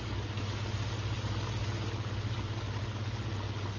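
Pieces of Lipu taro deep-frying in hot peanut oil: a steady sizzle and bubbling, with a steady low hum underneath.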